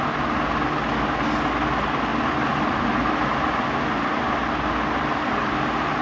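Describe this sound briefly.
Steady background noise: an even hiss with a faint low hum.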